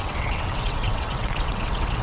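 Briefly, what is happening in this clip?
Steady low outdoor rumble.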